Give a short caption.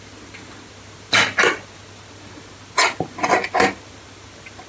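A ring-pull tuna can being opened by hand.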